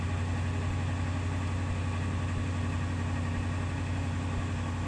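A 2006 Ford Econoline E-350's 5.4-liter V8 idling steadily, running again on a new fuel filter after the plugged old one had starved it of fuel.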